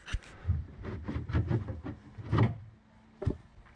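Irregular rubbing, scraping and knocks of hands-on handling around a plastic sump basin, with a louder knock about two-thirds of the way through and another near the end.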